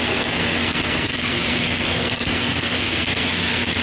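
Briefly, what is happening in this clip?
HO scale double-stack intermodal cars rolling past on model track: a steady crackling rattle of small wheels on rail, with scattered faint clicks and a faint steady hum underneath.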